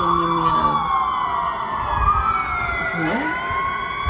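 Several sirens wailing together, their pitch slowly rising and falling and crossing over one another.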